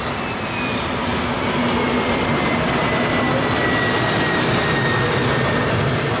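DR class 110 (V 100) diesel-hydraulic locomotive passing close by at low speed, its diesel engine running steadily with a thin high whine that slowly falls in pitch. It grows louder as the locomotive draws level, about halfway through.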